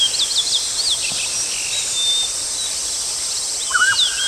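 Forest ambience: small birds chirping in short, quick notes that sweep up and down, over a steady high hiss.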